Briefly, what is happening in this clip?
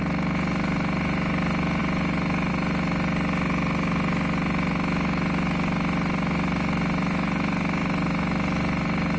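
Two-stroke diesel engine of a 1965 Agrostroj Prostějov T4-K10-A articulated small tractor running steadily as the tractor drives along, heard loud and close from the driver's seat. Its speed holds even throughout, with no revving.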